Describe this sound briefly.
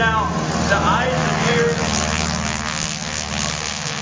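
Propeller aircraft engines of North American T-6 Texan trainers running at high power as they take off and fly past. A steady propeller drone swells and fades several times.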